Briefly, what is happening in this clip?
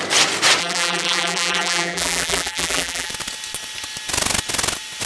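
Zucchini being grated on a flat handheld metal grater.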